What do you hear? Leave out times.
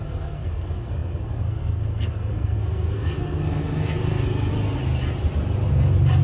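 Steady low rumble, like an engine running nearby, with a few sharp clicks of a knife paring the cut root ends of a wild apricot stump.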